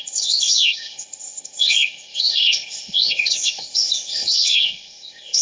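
Songbirds singing: many overlapping chirps and quick trills, easing off briefly about four and a half seconds in.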